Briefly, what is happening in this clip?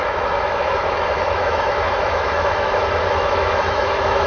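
Diesel locomotive engine running steadily as a freight train approaches, growing slowly louder.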